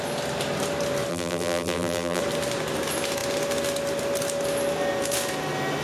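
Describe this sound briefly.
Forestry mulcher running, a steady engine drone and a held whine from the spinning mulching head, with many sharp cracks and ticks over it as it chews through brush and wood.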